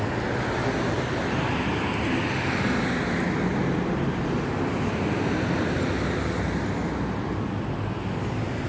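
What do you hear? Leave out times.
Road traffic: a steady rush of passing car noise that swells and eases.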